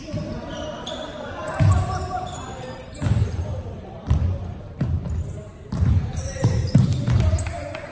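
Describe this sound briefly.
Basketball bouncing on a hardwood gym floor, repeated thuds through the whole stretch, echoing in a large hall.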